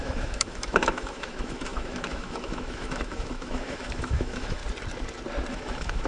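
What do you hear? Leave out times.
Mountain bike rolling over rough ground.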